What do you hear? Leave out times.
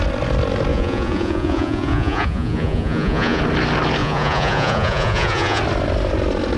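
A radial-engined propeller fighter flying low past.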